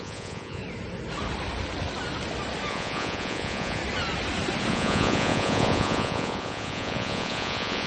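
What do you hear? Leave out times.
Sea waves breaking and washing up a pebble beach.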